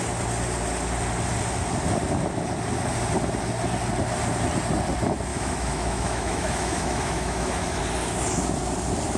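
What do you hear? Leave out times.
Steady drone of a river ferry's engine under way, with water rushing along the hull and wind on the microphone.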